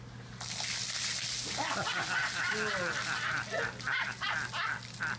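A bucket of ice water dumped over a man's head about half a second in: a sudden splash of water and ice, followed by his repeated gasping cries at the cold.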